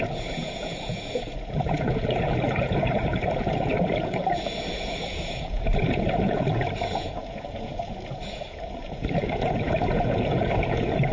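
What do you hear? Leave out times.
Scuba diver breathing through a regulator underwater.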